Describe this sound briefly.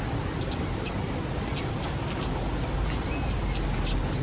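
Flowerpecker giving many short, sharp, high 'tsip' call notes in quick, irregular succession, with a few small rising chirps, over a steady high insect buzz and a low rumble.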